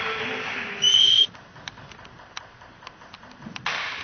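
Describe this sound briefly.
Table tennis: the celluloid ball ticks sparsely on the table as a player readies to serve.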